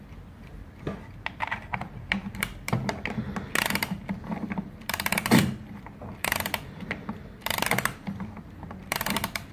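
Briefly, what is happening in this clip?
An eight-day Warmink mantel clock's mainspring being wound with a crank key.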